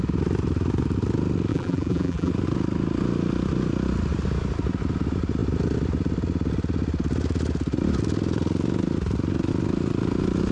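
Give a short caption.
2021 Honda CRF250R's single-cylinder four-stroke engine through a Yoshimura RS9T titanium exhaust, running on the trail, its note rising and falling with throttle and gear changes.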